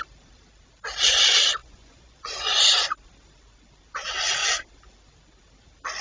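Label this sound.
owl chick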